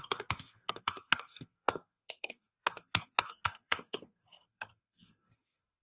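Typing on a computer keyboard: a quick, uneven run of keystrokes entering a password, stopping a little over a second before the end.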